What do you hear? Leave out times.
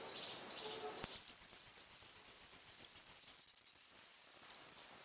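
Sooty-headed bulbul decoy bird calling.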